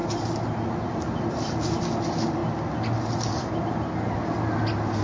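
Yellow-shafted flickers foraging in dry leaf litter: short, scratchy rustles come and go every half second or so. A steady low hum runs underneath.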